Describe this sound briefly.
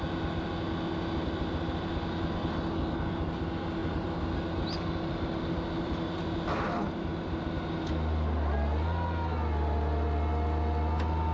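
Oliver 77 tractor's six-cylinder engine running steadily while pulling a plow.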